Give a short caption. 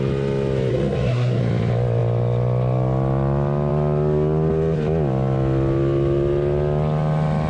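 Small-capacity pit bike engines racing, their note climbing and falling with throttle, broken by sudden steps in pitch at gear changes.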